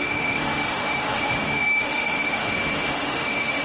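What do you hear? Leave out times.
Bhagwansons CG100 centerless grinder running with a steady whir.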